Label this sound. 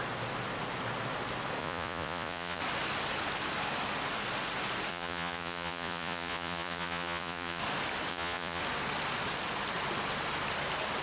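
ambient noise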